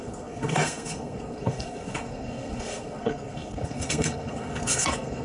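Scattered kitchen knocks and clinks as greens are cut: a knife striking a cutting board and a metal bowl being handled, about four sharp hits, the loudest about half a second in.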